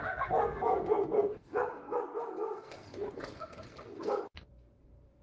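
Dog barking and whining in a run of excited calls, which stop about four and a half seconds in. A short rush of noise follows near the end.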